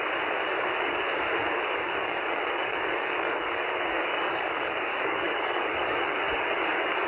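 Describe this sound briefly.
Shortwave radio static.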